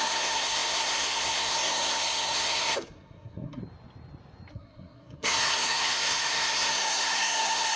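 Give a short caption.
Handheld power tool spinning out the AC compressor's mounting bolts in three long runs, each a steady whine that settles a little lower in pitch just after it starts. After the third run stops, a few light clicks of handling.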